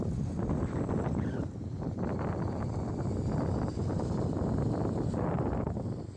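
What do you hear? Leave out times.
Small electric kids' scooter rolling across asphalt with a dog riding it, its motor and small wheels making a steady low rumble, mixed with loud wind noise on the phone microphone.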